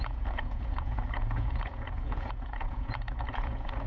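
Child's tricycle rolling along: a loud steady rumble from the wheels, with irregular clicks and rattles.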